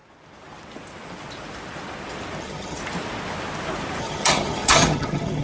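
Rain ambience fades in from silence and grows steadily louder. Near the end come two sharp clacks about half a second apart, the second the louder, and a low rumble sets in after them.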